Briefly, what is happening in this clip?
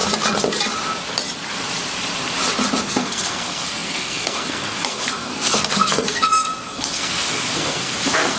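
Eggplant and onion stir-frying in oil in a wok over a gas burner: a steady sizzle, with a metal utensil repeatedly scraping and clattering against the pan.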